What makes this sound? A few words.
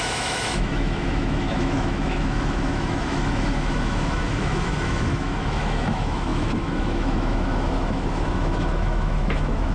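bus engine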